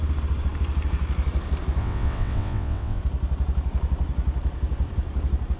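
Motorcycle engine running at low road speed, a steady low rumble with a quick even pulse from the exhaust.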